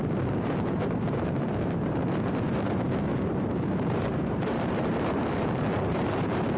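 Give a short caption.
Loud, steady rush of wind buffeting the microphone of a camera carried on a moving motorcycle.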